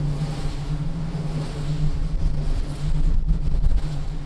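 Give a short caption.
Strong wind buffeting the camera's microphone.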